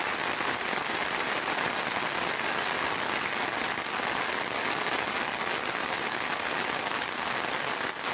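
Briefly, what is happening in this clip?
Heavy rain pouring steadily onto the grass and the fabric canopy overhead, an even hiss that does not let up.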